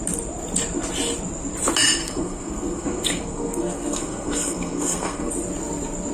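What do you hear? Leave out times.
Metal fork and spoon clinking and scraping against a plate of spaghetti, with scattered short clicks.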